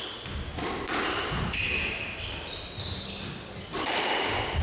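Squash rally: the ball smacks off rackets and the court walls about five times, with short high squeaks from shoes on the wooden court floor.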